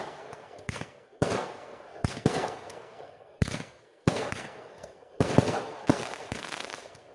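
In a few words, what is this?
fireworks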